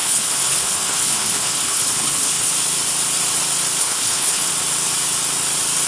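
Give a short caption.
Troy-Bilt 2200 psi pressure washer spraying concrete through an oscillating tip: a steady, loud hiss of the water jet on the pavement, with a faint steady hum beneath.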